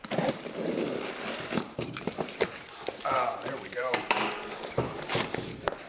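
Utility knife slitting the packing tape on a cardboard box, then the cardboard flaps being worked open: scraping and crackling of tape and cardboard with scattered sharp clicks.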